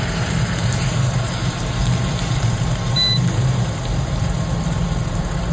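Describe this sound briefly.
A plastic spatula stirring and turning fried catfish pieces in thick curry sauce in a nonstick pan, over a steady low hum.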